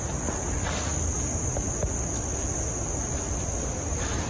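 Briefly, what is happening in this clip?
Insects, crickets or similar, singing in one steady high-pitched drone.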